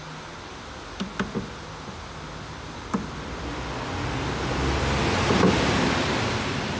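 A few small clicks and a knock from hands working a plastic windshield-washer hose loose, followed by a hiss that swells and fades over about three seconds.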